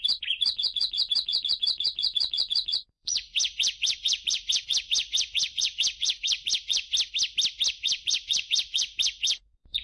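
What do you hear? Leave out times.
A ciblek singing a rapid, high-pitched 'kriek-kriek-kriek' chatter in long unbroken runs of quickly repeated notes. The runs are broken by short, sudden silences.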